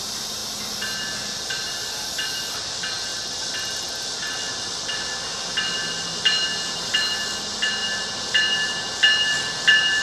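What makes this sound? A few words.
locomotive bell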